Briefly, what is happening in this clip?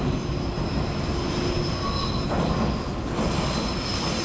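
Diesel-hauled container freight train passing on a curve.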